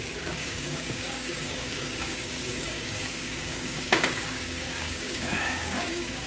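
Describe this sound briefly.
Shrimp frying in a nonstick skillet on a gas stove: a steady, even sizzle.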